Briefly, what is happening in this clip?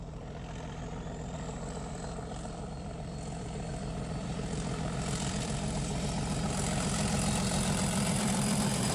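Class 37 diesel locomotive approaching and passing close by.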